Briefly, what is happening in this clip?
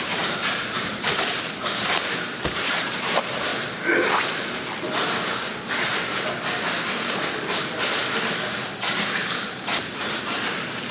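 Kimchi factory production floor: a steady machinery noise with a constant clatter of irregular knocks, taps and thumps.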